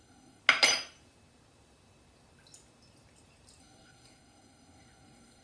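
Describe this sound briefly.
Salty liquid drawn out of sliced cucumbers draining from a tilted stainless steel bowl, trickling and dripping faintly into a small glass bowl.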